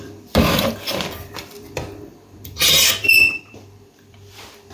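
A metal-handled utensil scraping thick cream out of a plastic jug. There are two louder scrapes, about half a second and about three seconds in, with lighter rubbing between them. Just after the second scrape comes a short ringing clink of kitchenware.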